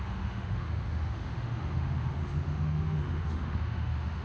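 Steady road-traffic rumble, with the low drone of vehicle engines and tyres passing on a highway.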